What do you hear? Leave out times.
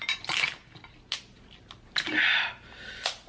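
Snow crab leg shells being cracked and snapped apart by hand: a series of sharp cracks and clicks.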